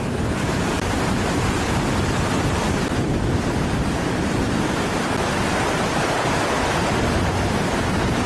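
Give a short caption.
Mountain stream rushing over rocks and small rapids: a loud, steady rush of water.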